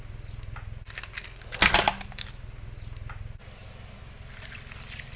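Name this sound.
crushing objects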